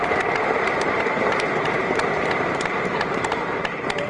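Congregation noise: a dense, steady wash of sound shot through with scattered sharp claps, slowly fading toward the end.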